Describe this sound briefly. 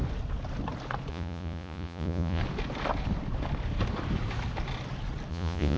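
Wind buffeting the microphone over a steady low rumble on a small fishing boat at sea.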